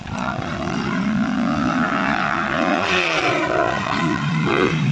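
Motocross dirt bike engine revving as the bike rides past, loudest about three seconds in, with the pitch dropping after the peak and climbing again briefly near the end.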